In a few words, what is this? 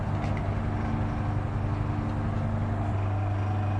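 hum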